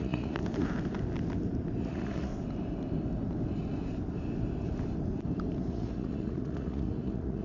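A steady low rumble with light clicks and rustles from a speckled trout being held and unhooked, a soft-plastic lure worked out of its mouth.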